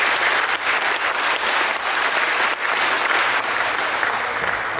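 Audience clapping, many hands at once, fading away near the end.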